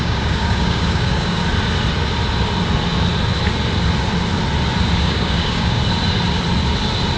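Steady low rumble of a long heavy-haul freight train rolling at a distance, with faint steady high tones over it.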